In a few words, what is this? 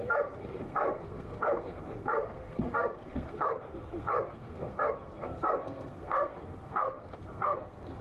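dog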